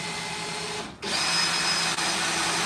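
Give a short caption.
Cordless drill motor driving screws in three runs.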